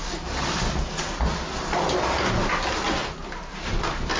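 Cardboard box rustling and scraping as a large framed boat hatch is slid back into it, with a few light knocks; the rustling is loudest about halfway through.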